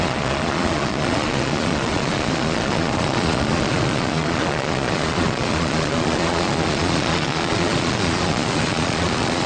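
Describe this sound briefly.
Boeing 787-9 Dreamliner's Rolls-Royce Trent 1000 engines at takeoff thrust: a steady, loud jet rush as the airliner rolls, lifts off and climbs away.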